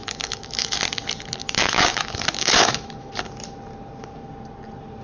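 Foil Topps Chrome trading-card pack being torn open, its wrapper crinkling and crackling, with the loudest rips about two seconds in and again near three seconds.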